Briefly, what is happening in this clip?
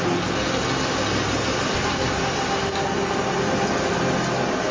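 A CNC machining centre power-tapping stainless steel with a spiral-flute M16 tap under water-soluble coolant.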